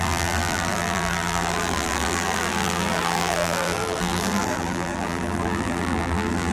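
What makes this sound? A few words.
tractor engine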